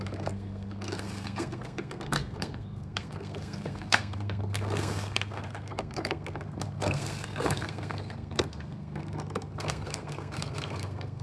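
Irregular crackling and clicking of thin plastic water bottles being gripped and swirled, with one sharper click about four seconds in.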